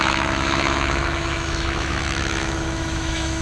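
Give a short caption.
MSH Protos Max V2 electric RC helicopter in flight: its motor and drivetrain whine and its rotor blades sound continuously.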